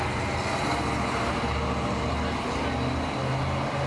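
Street traffic, with a nearby motor vehicle's engine running as a low drone that shifts in pitch every second or so.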